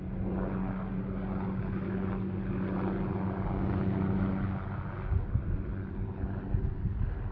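A steady, even-pitched engine drone from an aircraft passing overhead, fading out about five seconds in, over a low rumble.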